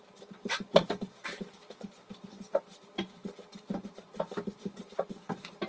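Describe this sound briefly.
Feet patting and scuffing on the floor in irregular light steps as a person spins around in circles.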